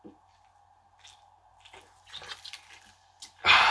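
A man drinking from a plastic soft-drink bottle, with a few faint swallows, then a loud breathy exhale near the end as he stops drinking.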